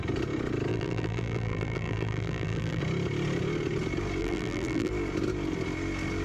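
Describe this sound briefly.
Dirt bike engine running continuously at varying revs while the bike is ridden along a rocky woodland trail, heard from the bike itself.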